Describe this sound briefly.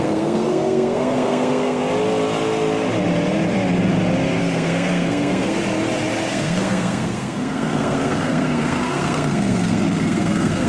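Mud truck engines revved hard again and again as the trucks plow through a flooded mud pit.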